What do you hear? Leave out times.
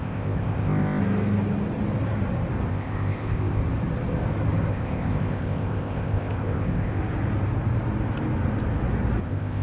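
A car engine idles with a steady low hum over traffic noise.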